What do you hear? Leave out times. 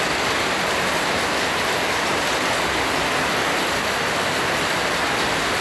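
A steady, even hiss.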